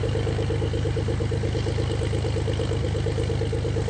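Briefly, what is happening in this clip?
Beechcraft S35 Bonanza's Continental IO-520 flat-six engine idling steadily on the ground, propeller turning, with no change in speed.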